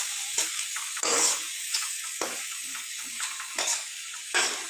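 Spice masala with a little water sizzling in a kadai while a metal spoon stirs it, scraping and knocking against the pan in several separate strokes over a steady hiss.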